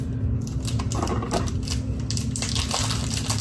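Plastic wrapper on a block of sharp cheddar being crinkled and peeled open by hand: a run of small, irregular crackling rustles starting about half a second in.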